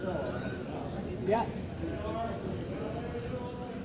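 Electric 1/10-scale RC touring cars running on the track, their motors whining high and rising and falling as they accelerate and pass, over a bed of background voices.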